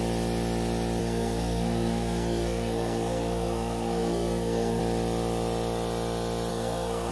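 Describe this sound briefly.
King Canada Flex Air 20-gallon oil-lubricated air compressor running steadily through its break-in run. The pump runs unloaded with the tank valve and bottom drain open, so its air blows straight out instead of building pressure.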